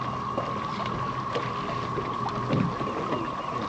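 Water lapping and slapping against a fishing boat's hull, over a steady high-pitched drone.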